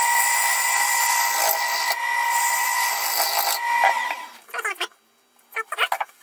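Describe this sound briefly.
Wood gouge cutting a spinning sycamore blank on a lathe: a steady hiss of shavings being cut.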